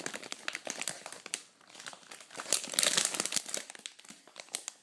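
Plastic packaging bag crinkling and crackling as a squishy toy inside it is handled and turned over, loudest about three seconds in.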